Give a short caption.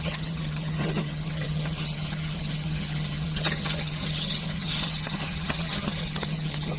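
Egg and tomato omelette sizzling in oil in a frying pan, a steady hiss throughout. Scattered light taps and scrapes of a plastic spatula against the pan, over a steady low hum.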